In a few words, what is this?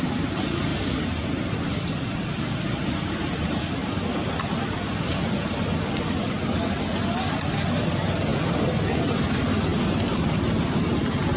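ambient noise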